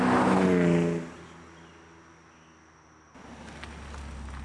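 BMW E36 M3 straight-six passing at speed on the exhaust, loud, its note dropping in pitch as it goes by. After a sudden cut about three and a half seconds in, a quieter low rumble of the car rolling past close by.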